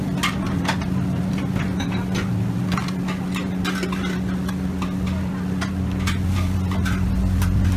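Metal ladle clanking and scraping against a large wok as noodles are stir-fried, with the food sizzling in the hot oil. Repeated sharp clanks come at an uneven pace over a steady low hum.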